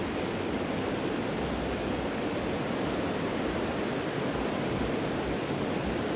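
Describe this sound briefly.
Steady rushing of river water, an even noise with no rhythm.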